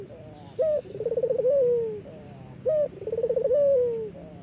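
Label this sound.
dove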